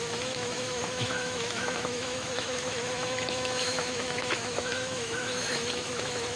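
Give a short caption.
A flying insect buzzing steadily near the microphone, a thin hum that wavers slightly in pitch.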